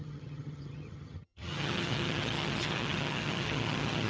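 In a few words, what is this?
room tone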